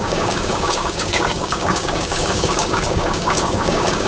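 Potatoes and meat cooking in a pan on a stove, with a steady sizzling and bubbling full of fine crackles.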